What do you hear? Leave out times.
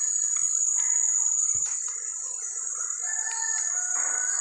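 Wild red junglefowl crowing faintly in the distance, over a steady high drone of forest insects.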